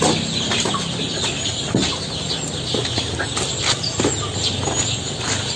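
Chickens clucking, scattered short calls, with a sharp tap a little after one and a half seconds in.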